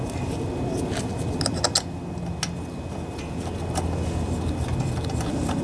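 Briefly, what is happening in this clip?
Scattered small metal clicks and clinks as an aluminium carburetor float bowl is seated and its brass bowl nut is threaded on by hand, over a steady low rumble.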